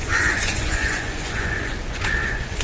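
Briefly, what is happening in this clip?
Birds calling in the background.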